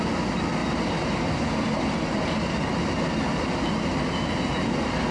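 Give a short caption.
New Orleans Canal Street line streetcar standing still in the rain.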